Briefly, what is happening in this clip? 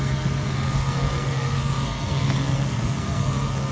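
Small electric pump of a hand-carried battery-powered sprayer running with a steady hum while it sprays liquid through the wand.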